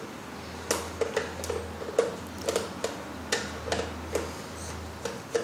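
Light, irregular clicks and taps of hands handling the plastic base of an Oster blender, over a faint low steady hum.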